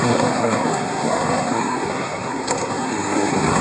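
Street traffic: steady engine and tyre noise from passing motor vehicles, with an approaching engine growing louder near the end.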